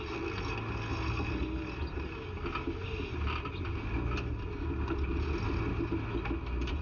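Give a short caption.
Off-road buggy's engine running hard under load as it climbs a rocky hill, the revs swelling and dropping again and again.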